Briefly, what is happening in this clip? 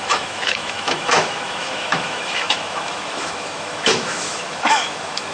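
Irregular light clicks and knocks, about ten of them, some with a short metallic ring, around a battery crush tester's steel chamber.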